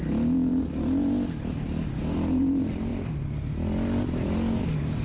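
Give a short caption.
Dirt bike engine running on a trail ride, its pitch rising and falling with the throttle, and a few sharp knocks from the bike over rough ground.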